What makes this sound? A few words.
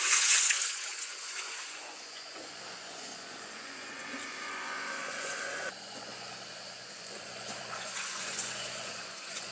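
boat engine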